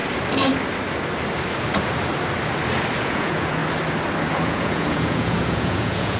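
Road traffic noise: a steady hiss of vehicles, with a car engine's low hum coming in about halfway through and two short sharp clicks about a half and one and a half seconds in.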